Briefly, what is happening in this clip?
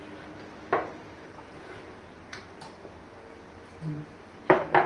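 Glass jars packed with beets being moved and set down on a counter, clinking against each other and the countertop: a few separate clinks.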